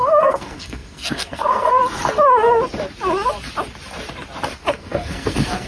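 Two-week-old Lancashire Heeler puppies whimpering: several short, wavering high cries in the first three seconds. Faint rustling and small clicks follow as they push in to nurse.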